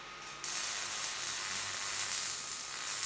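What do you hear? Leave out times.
MIG welding arc tack-welding steel sheet to angle iron.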